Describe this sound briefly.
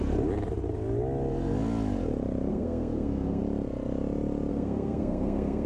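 Yamaha enduro dirt bike engine heard close up from the bike itself, revving up and down with the throttle as it rides a twisty trail.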